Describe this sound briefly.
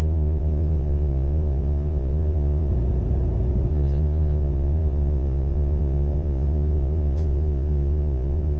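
Concrete mixer truck's diesel engine running steadily, a low, even rumble with a constant hum over it.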